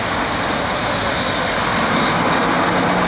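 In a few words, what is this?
diesel locomotive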